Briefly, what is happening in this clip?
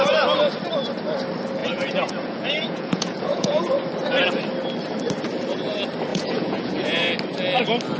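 Players shouting and calling to each other during a football match, with several sharp thuds of the ball being kicked.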